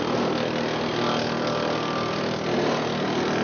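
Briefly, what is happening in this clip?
WoodMaxx WM-8M 8-inch PTO-driven wood chipper running off a TYM tractor's diesel engine, chipping leafy green limbs fed in by hand.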